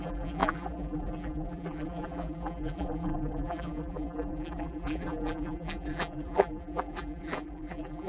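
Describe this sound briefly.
Pani puri being eaten: crisp hollow puri shells cracking and crunching as they are bitten, with wet chewing between bites, over a steady low hum.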